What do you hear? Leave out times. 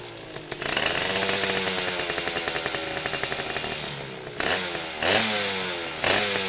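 Suzuki Satria 'Hiu' single-cylinder two-stroke motorcycle engine with a CMS ABRT20 underbelly exhaust, revved while standing.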